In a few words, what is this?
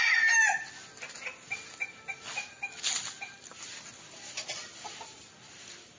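chicken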